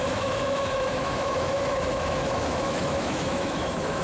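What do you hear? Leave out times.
Norfolk Southern freight train's autorack cars rolling past close by, steel wheels running on the rails with a steady squealing tone over the rumble.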